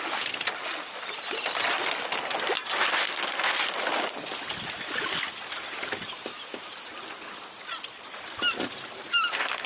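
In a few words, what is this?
gull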